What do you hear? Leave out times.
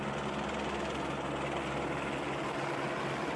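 Firefighters' helicopter flying low overhead, its rotor running steadily and slowly getting louder as it comes down to hover low.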